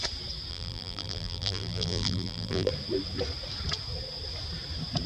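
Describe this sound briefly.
Outdoor ambience with a steady high-pitched insect drone over a low rumble, broken by scattered sharp clicks.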